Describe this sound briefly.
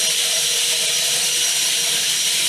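Wet/dry shop vacuum motor running steadily at full speed, a steady whine over a rush of air. Its exhaust is being used as a blower, forcing air through a hose into a pool sand filter to agitate the filter media.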